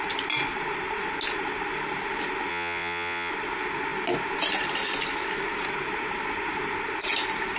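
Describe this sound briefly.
Kitchen utensil working in a cooking pot: scattered light clinks and knocks of stirring.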